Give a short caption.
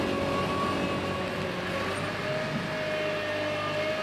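Bergmann Roll-Packer RPM 7700 mobile waste compactor running, its engine and hydraulics giving a steady whine with several tones as the arm works the spiked compaction roller.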